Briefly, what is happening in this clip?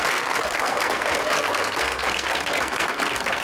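A room full of people applauding, dense steady hand-clapping.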